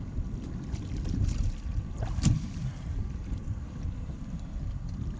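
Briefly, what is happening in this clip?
Wind buffeting the microphone over water sloshing against a boat hull, a steady rough rumble.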